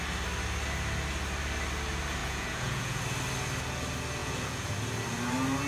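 Steady low hum of milking-parlour machinery, with a cow starting a low moo near the end, its pitch rising then falling.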